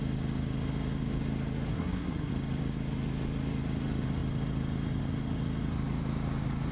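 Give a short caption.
Honda RC51 SP2's 1000cc V-twin engine running at a steady cruise, its note holding one pitch throughout, over a constant rush of wind and road noise.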